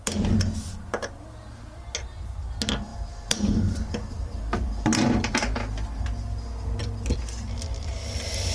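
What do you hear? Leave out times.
Power drill boring through the sheet-steel cargo floor of a 1977 VW Bus in two runs, its motor whining up to speed and winding down each time.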